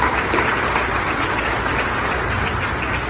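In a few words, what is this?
crowd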